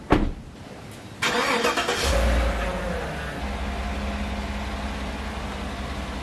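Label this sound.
pickup truck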